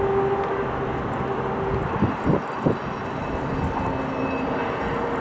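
Steady hum of distant city traffic and machinery, with two or three short, sharp pitched sounds about halfway through.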